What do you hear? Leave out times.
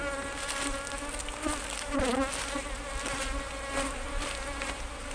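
Asian honey bees (Apis cerana) buzzing in flight around their box hive, a steady hum that wavers slightly in pitch.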